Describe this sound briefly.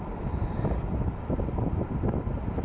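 Wind buffeting the microphone in a moving vehicle, a loud gusting rumble over the running noise of the road and engine.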